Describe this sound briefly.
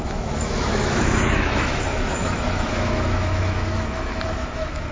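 A car passing by.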